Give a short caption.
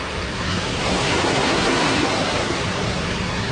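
Small sea waves breaking and washing up a sandy beach.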